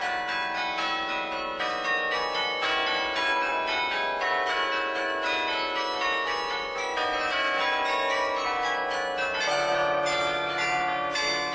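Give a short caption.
Bells ringing in a dense peal, many struck notes ringing on over one another.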